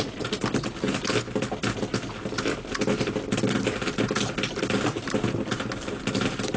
berlin, friedelstraße: hinterhof - the city, the country & me: backyard
melt water dripping from the roof
the city, the country & me: january 28, 2013
Berlin, Deutschland, European Union, 28 January 2013, 01:41